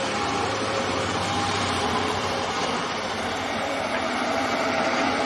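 Steady machinery drone with a broad hiss and a few faint steady tones, even throughout.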